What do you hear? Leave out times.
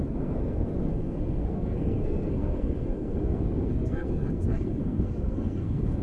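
Steady low rumble of wind rushing over the microphone of a paraglider in flight.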